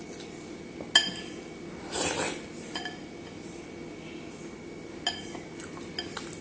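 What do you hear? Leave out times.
Glass bowl clinking and briefly ringing as a hand scoops milk-soaked bread from it: a handful of light clinks.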